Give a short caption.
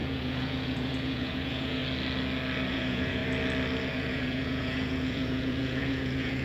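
Steady low mechanical hum at an unchanging pitch, like a motor running.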